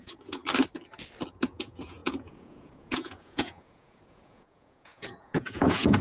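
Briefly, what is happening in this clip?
Small objects and materials being handled on a workbench: a series of light clicks and taps.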